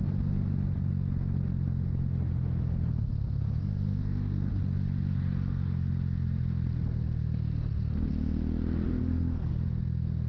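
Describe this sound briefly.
Motorcycle engine running steadily at road speed, its pitch easing gradually lower.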